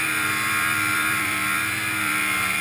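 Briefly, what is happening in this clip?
Snowmobile engine running under throttle with a wavering pitch.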